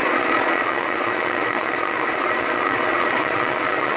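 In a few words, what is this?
lathe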